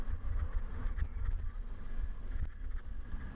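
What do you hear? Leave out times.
Wind buffeting the microphone of an action camera on a mountain bike riding fast down a dirt forest trail, mixed with the rumble of the tyres over the ground.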